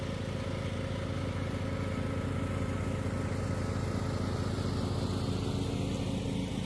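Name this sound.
lawn mower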